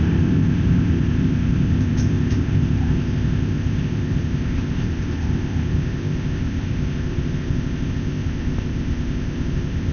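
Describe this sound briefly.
Steady low rumble heard inside the cabin of a Boeing 787-9 taxiing on its GEnx-1B engines at low thrust.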